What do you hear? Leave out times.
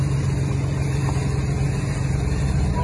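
Off-road 4WD engine running at low speed with a steady low note.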